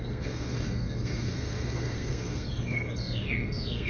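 Aerosol spray paint can (Krylon paint-and-primer) hissing as paint is sprayed onto rough old pallet wood: a short burst, a brief pause, then a longer burst that stops about two and a half seconds in. Then a few quick downward-sweeping bird chirps, one after another.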